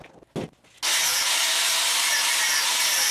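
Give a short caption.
Angle grinder grinding unneeded cast mounts off an engine cylinder head, metal on an abrasive disc.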